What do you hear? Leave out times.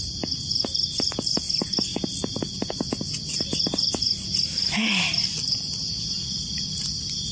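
Insects chirping steadily in a pulsing, high-pitched chorus.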